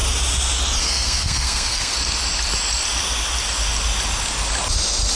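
Aerosol spray paint can hissing in long strokes as a graffiti piece is painted, starting about a second in, with a short break near the end. A low steady rumble runs underneath.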